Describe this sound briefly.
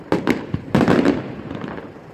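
Aerial firework shells launching and bursting one after another.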